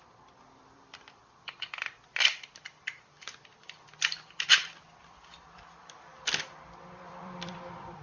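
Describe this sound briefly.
Hard plastic clicks and knocks from handling and fitting together the parts of a plastic elevated dog bowl stand: legs pushed into their sockets and bolts and knobs set into the arms.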